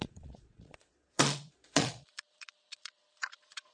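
Pine boards being handled and set down on a workbench: two loud wooden thunks about a second and a half and two seconds in, then scattered light clacks of wood on wood.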